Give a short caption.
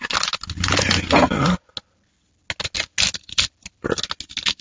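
Adhesive tape pulled off and handled.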